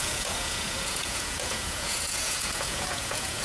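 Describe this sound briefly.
Metal stylus of a Simply Scored scoring tool drawn along a groove of the scoring board, pressing a score line into cardstock.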